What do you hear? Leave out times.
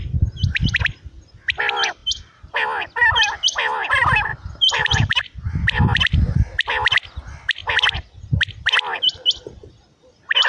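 Caged common quails calling over and over in quick, short sharp notes.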